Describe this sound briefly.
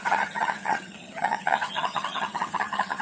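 A bird's rapid clucking call, repeated steadily over and over.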